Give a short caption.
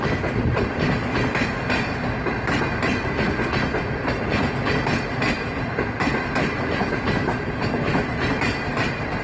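CNR passenger coaches of a departing train rolling past, their wheels clacking steadily over the rail joints. Under them.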